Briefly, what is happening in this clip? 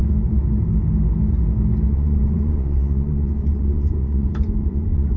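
Cabin sound of a Boeing 737 MAX 8 rolling on the ground after landing: a steady low rumble from the wheels and the CFM LEAP-1B engines at low power.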